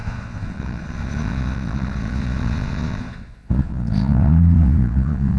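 SUV engine running as the vehicle drives through snow, cutting out briefly about three and a half seconds in, then coming back louder and revving.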